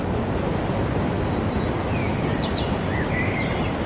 Fermignano PU, Italia - Sosta nel sentiero
Ho usato uno Zoom H2n con il filtro antivento nuovo di pacca.
29 March 2018, 11:00